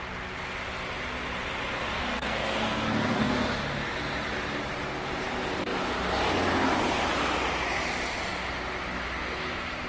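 Road vehicles going by: two swells of engine and road noise rise and fade, peaking about three and about seven seconds in, over a steady low hum.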